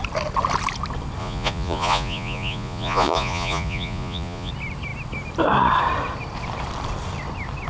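Channel catfish thrashing and splashing in shallow water at the bank as it is landed by hand, with a few sharp splashes, the loudest about three seconds in, and a louder rushing burst about five and a half seconds in. A small bird chirps rapidly in the background.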